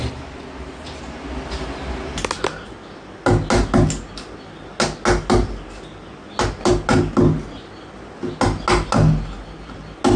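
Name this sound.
hammer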